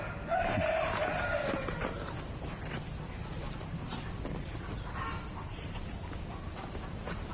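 Footsteps and scattered light knocks as a wheelbarrow is pushed along a dirt path, with a faint call about half a second in and a steady high whine underneath.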